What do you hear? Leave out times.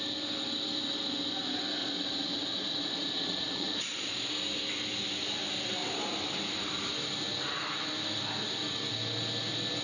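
Extrusion blow molding machine running with a steady hum and constant hissing.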